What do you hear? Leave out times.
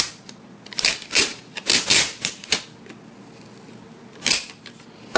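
Sticky tape pulled off the roll of a handheld tape dispenser and torn off on its cutter.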